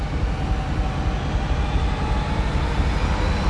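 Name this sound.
rumble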